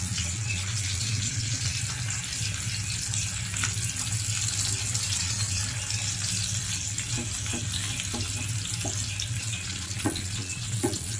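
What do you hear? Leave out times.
Sliced ham and pork belly sizzling in an oiled grill pan.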